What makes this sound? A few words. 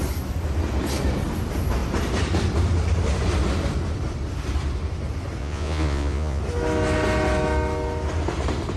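train horn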